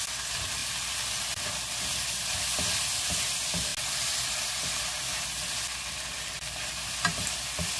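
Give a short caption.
Squid, onions and chili-pepper sauce sizzling in a hot frying pan as they are stir-fried with a wooden spatula, with a few short knocks and scrapes of the spatula on the pan.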